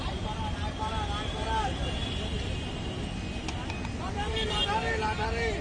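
People talking in the background over a steady low rumble of street traffic, with voices coming in twice, briefly near the start and again near the end.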